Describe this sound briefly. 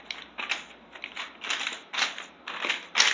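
Irregular crinkling and rustling.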